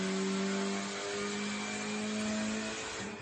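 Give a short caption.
Ford Escort engine running hard under load on a chassis dyno during a pull, its note held high.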